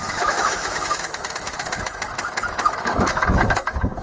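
Kipor 186F single-cylinder air-cooled diesel engine firing unevenly, still bleeding air out of its fuel system. Its knocks come fast at first, then slow and die away near the end.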